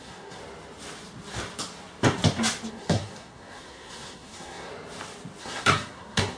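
Irregular sharp slaps and knocks from a person moving and stepping about on a laminate floor in rubber clogs, a few about two and a half seconds in and a quicker run from about five and a half seconds in.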